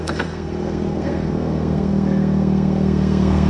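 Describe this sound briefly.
A motor vehicle engine running steadily.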